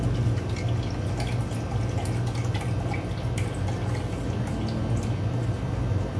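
Broth pouring from a carton into a cooking pot: a trickle with small drips and splashes, over a steady low hum.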